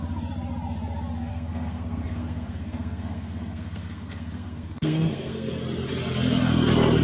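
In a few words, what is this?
vehicle engine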